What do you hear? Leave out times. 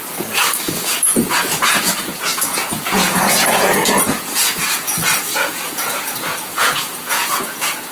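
Several dogs play-fighting: growls, panting and scuffling.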